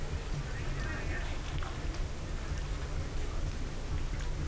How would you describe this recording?
sounds of jumping fish, a distant party, people talking, church bells, (Sony PCM D50, Primo EM172)